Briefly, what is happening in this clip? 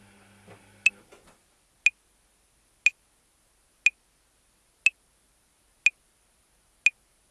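Top-loading washing machine running, its motor humming with some tumbling clatter.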